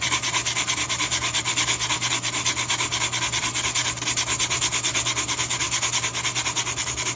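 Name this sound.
pencil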